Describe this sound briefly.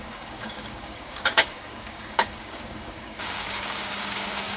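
Steady rushing noise of running water, shifting in level and tone at several abrupt cuts. There are a few sharp clicks.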